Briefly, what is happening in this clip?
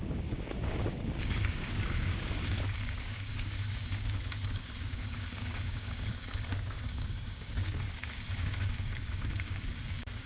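Wind buffeting the camera's microphone over the low rumble of mountain-bike tyres on a loose gravel road during a fast downhill run.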